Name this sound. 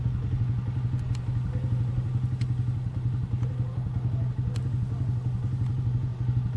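engine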